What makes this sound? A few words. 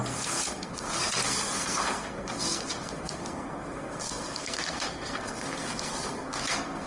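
paper handling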